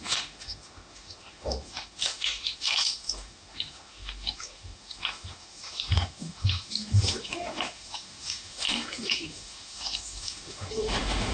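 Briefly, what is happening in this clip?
Pani puri shells frying in hot oil: a wire spider skimmer clicks and scrapes against the pan in many short, sharp taps, with a few longer stretches of sizzling as shells go into the bubbling oil. The crisp, hollow shells crunch and clatter as they are lifted and moved.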